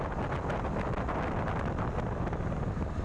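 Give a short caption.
Royal Enfield motorcycle at highway speed, about 100 km/h.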